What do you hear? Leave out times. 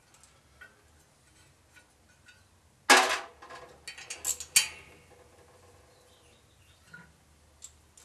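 Metal tool clinks from a socket wrench working the fasteners on an air compressor pump head.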